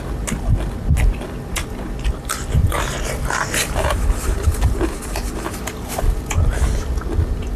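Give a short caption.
A person chewing and biting into Isan raw shrimp salad and crisp raw vegetables, with close, crunchy bites.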